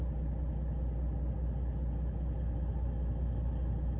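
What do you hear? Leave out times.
Detroit Diesel Series 60 12.7-litre inline-six diesel in a Peterbilt 389 glider idling steadily, heard from inside the cab.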